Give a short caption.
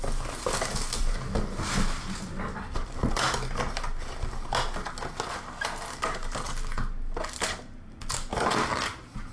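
Hockey card pack wrappers being torn open and crinkled by hand, with cards handled and set down, in irregular rustling bursts and sharp clicks.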